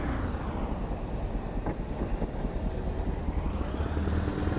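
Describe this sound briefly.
BMW R1150 RT's air-cooled flat-twin boxer engine as the bike rides up and slows.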